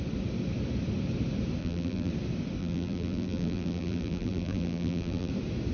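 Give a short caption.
Airliner cabin noise heard from a window seat beside the wing during the descent: a steady low rumble of engines and airflow.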